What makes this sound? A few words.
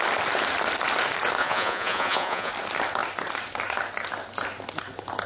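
applause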